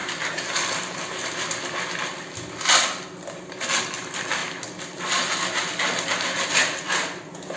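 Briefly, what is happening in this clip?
Bee bread granules rattling and rustling over a queen-excluder grid as the wooden sifting tray is shaken back and forth, sifting out the wax crumbs.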